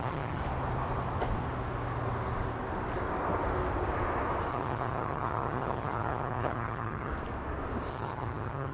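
Steady rumble of road traffic, with a low engine hum running underneath.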